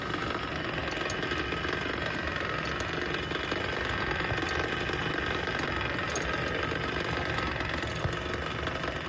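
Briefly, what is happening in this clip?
A few handling clicks on the plastic base.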